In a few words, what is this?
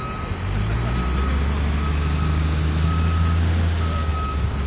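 truck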